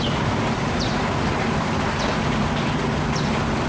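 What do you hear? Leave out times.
Forest ambience: a steady hiss with a faint, high, unbroken drone like insects, and several bursts of quick, high chirps that each slide down in pitch.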